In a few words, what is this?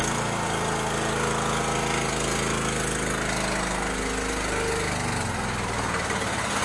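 jetter engine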